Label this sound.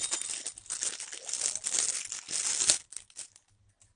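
plastic wrapping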